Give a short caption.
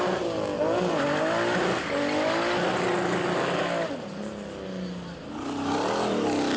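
V8 muscle car doing a street burnout: the engine revs up and down again and again over the squeal and hiss of spinning tyres.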